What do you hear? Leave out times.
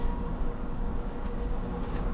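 Škoda 27Tr electric trolleybus under way, with steady running noise.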